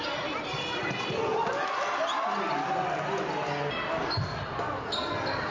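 A basketball bouncing on a hardwood gym floor during play, mixed with the voices of players and spectators echoing in the hall and a few short high squeaks in the second half.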